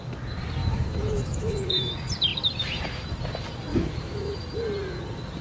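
Birds calling: a pigeon cooing in low, short notes repeated several times, with a few high chirps from a small bird about one and a half to two and a half seconds in.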